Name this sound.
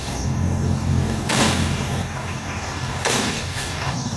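spear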